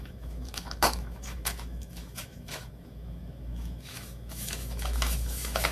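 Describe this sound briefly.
Paper and plastic being handled: scattered light clicks and rustles from a clear plastic binder pocket and card.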